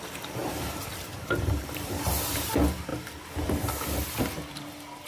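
Wooden spatula stirring chunks of beef with tomatoes and yogurt in a non-stick pot, giving irregular scrapes and knocks against the pot, the loudest about two and a half seconds in.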